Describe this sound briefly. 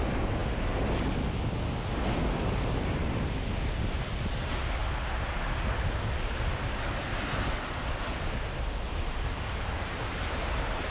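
Strong wind blowing across the microphone: a loud, steady rush of noise that swells and eases with the gusts.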